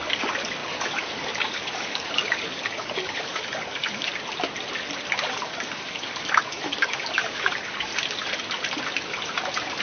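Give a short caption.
Water drops falling from moss onto a shallow pool of water: a steady hiss of falling water dotted with many small splashing drips.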